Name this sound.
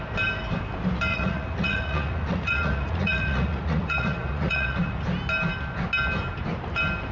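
steam locomotive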